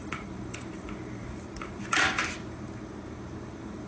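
A kitchen knife tapping lightly against a plastic cutting board as a hot dog is sliced open, a few small ticks, then one loud sharp clatter about two seconds in.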